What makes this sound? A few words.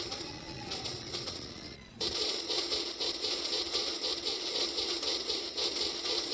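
toy train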